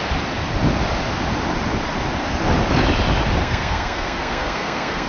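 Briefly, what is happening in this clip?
Ocean surf washing onto the beach, with wind buffeting the microphone.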